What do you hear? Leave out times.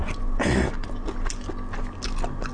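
Close-miked eating sounds: wet chewing and clicking mouth noises while eating sea snail strands in scallion oil.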